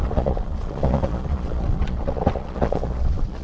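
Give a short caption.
Vector Vortex e-bike riding over rough ground: a continuous low rumble with frequent knocks and rattles all through.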